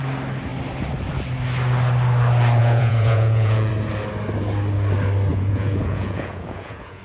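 Saab 2000's twin Rolls-Royce AE2100A turboprops with six-blade propellers at takeoff power as the airliner climbs out past: a loud propeller drone whose low hum slides down in pitch as it goes by. It is loudest two to three seconds in, then fades.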